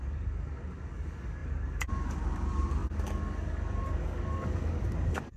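Vehicle engine running with a steady low rumble. A faint beep repeats about twice a second through the middle, and there are a few sharp clicks.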